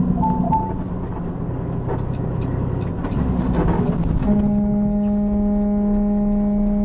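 Semi truck towing a loaded tanker, struggling to stop, with loud engine and road noise and two short high beeps about half a second in. About two-thirds through, its air horn sounds in one long steady blast that cuts off at the end.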